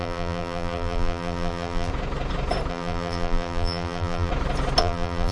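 Tractor engine idling steadily, with a couple of light clicks from the auger's hitch and chain being handled.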